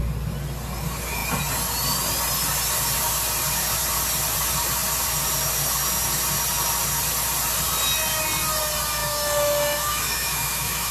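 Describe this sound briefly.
Table-mounted router running with a chamfer bit.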